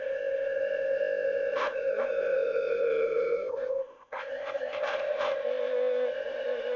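A small dog howling in two long, steady howls, each sagging slightly in pitch as it ends, with a short break between them a little before halfway. A few sharp clicks sound over the howls.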